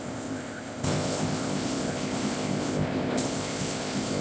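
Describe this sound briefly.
Air spray gun spraying thinned primer.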